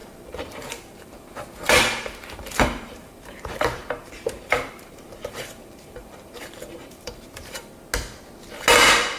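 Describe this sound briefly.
Silicone spatula stirring and folding thick, sticky milk mochi dough in a nonstick frying pan: irregular knocks and scrapes against the pan.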